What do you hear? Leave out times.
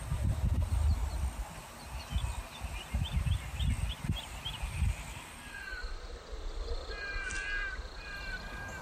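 Wind buffeting the microphone in low, uneven rumbles, with birds calling outdoors: a quick run of short high chirps.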